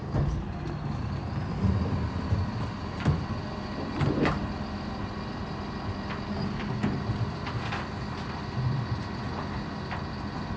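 Mercedes-Benz Econic bin lorry running steadily, with a few sharp clanks now and then, the loudest about four seconds in.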